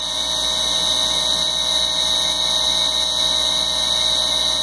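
Razor E300 scooter's 24 V 250 W brushed DC motor running at full speed, about 3,500 RPM, on a PWM speed controller: a steady high-pitched whine that swells slightly in the first second and then holds.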